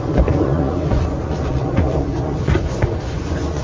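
A few soft knocks and footsteps on a sailboat's cockpit deck over a low steady rumble, the loudest knock a little before the end.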